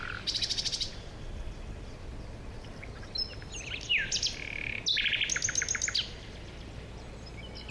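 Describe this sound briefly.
Songbirds singing.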